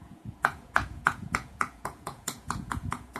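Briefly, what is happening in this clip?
Plastic spatula slicing through a packed block of kinetic sand in a plastic bowl, its edge clicking sharply on the bowl's bottom with each cut, over soft scraping.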